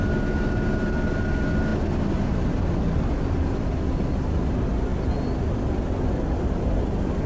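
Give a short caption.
Distant jet aircraft taxiing across the airfield: a steady low rumble of engines.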